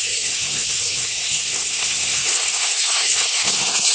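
Oil heating in a small ladle on a gas stove, sizzling with a steady hiss that turns louder and more crackly in the second half.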